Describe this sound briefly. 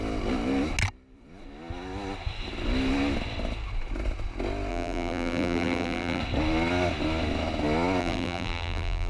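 Two-stroke hard-enduro dirt bike engine heard from the rider's helmet, revving up and down in quick blips over and over as it picks its way over rocks, with stones and the bike clattering underneath.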